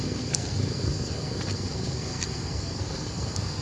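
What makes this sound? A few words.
ambience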